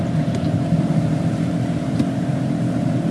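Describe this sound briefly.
An engine idling steadily.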